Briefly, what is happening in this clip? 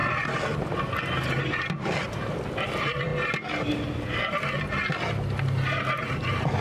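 A long metal paddle stirring a big metal pot full of raw chicken pieces and masala.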